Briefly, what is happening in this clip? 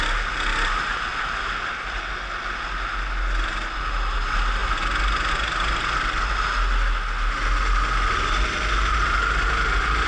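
Go-kart engine running hard through laps of a track, its pitch climbing on the straights and dropping each time the driver lifts for a corner, over a heavy steady low rumble of wind and vibration on the onboard camera.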